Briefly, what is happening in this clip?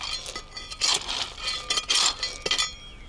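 Lumps of charcoal clinking, crackling and crunching in a forge as they are shoveled and raked, in several long bursts.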